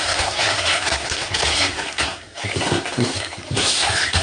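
Small gravel pebbles clicking and crunching together as hands press and spread them level in a shallow wooden tray, in irregular bursts of small knocks.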